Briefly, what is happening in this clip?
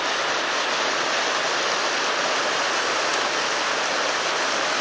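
Creek water pouring over a low concrete dam, a steady rushing noise.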